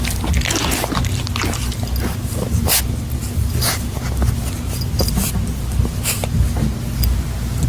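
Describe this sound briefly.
Pit bull puppy play-biting and mouthing another dog: scattered light clicks and snaps of teeth and jaws among rustling fur and bedding.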